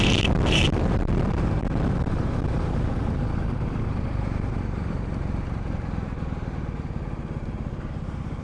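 Royal Enfield Classic 350 single-cylinder engine running at speed with wind noise, then steadily fading as the bike backs off and slows at the end of a drag run.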